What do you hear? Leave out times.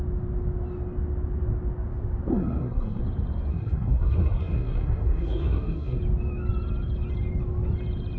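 Wind and engine rumble on a ferry's open deck, with a steady hum underneath.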